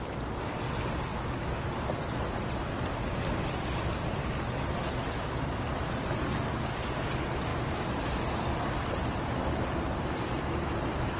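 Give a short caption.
Steady rush of wind and sea water with a low rumble of wind on the microphone; no distinct engine note or other event stands out.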